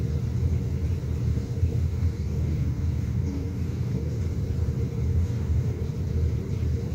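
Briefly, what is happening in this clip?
Steady low background rumble, even throughout, with no distinct sounds standing out.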